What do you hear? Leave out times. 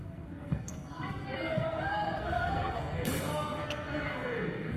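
Indistinct voices talking in a large echoing hall.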